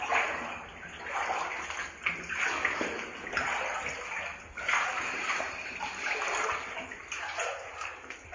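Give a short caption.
A person in waders wading through water in a narrow flooded rock tunnel.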